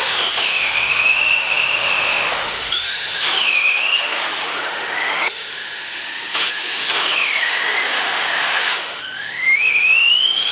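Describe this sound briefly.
JLB Cheetah RC car's electric motor whining at high revs, its pitch rising and falling several times with the throttle, over a steady hiss of water spray as the stock tires spin and churn in the water. The car cannot get on top of the water on these tires.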